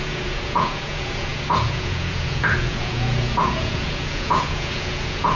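Evenly spaced ticks, a little faster than one a second, over a low steady drone.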